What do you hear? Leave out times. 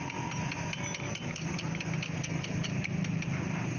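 A steady low engine hum.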